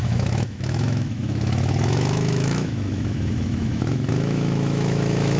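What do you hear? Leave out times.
Harley-Davidson Sportster 72's 1200 cc V-twin engine running as the motorcycle is ridden, heard from the rider's position.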